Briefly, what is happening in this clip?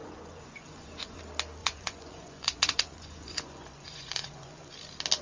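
Straight carving knife shaving cherry wood on a hand-carved spoon blank: faint crisp cuts and clicks in several short clusters, over a low steady hum.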